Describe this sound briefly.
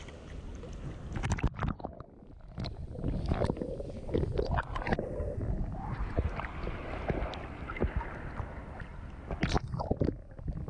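Shallow surf water sloshing and splashing around an action camera held at and just under the surface, in an irregular run of splashes with wind on the microphone.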